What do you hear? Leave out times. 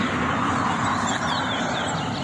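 Caged towa-towa finches singing a rapid string of short, high chirps and slurred notes.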